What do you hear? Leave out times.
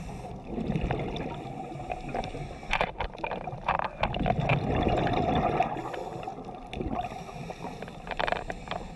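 Scuba diver breathing through a regulator underwater.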